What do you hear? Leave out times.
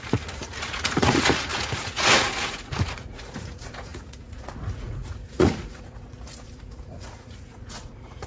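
A new car seatbelt and its packaging being handled: a string of sharp clicks and knocks.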